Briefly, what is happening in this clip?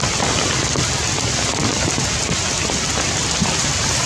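Heavy rain falling through forest foliage: a steady hiss with many separate drops striking leaves and branches close to the microphone.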